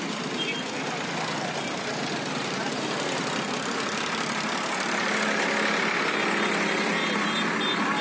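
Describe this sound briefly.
Busy street traffic with motorcycles and other vehicles running, mixed with many people's voices.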